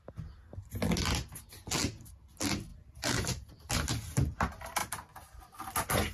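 Plastic ceiling trim strip and panelling being pulled away from a water-rotted motorhome ceiling: a run of irregular sharp cracks and snaps.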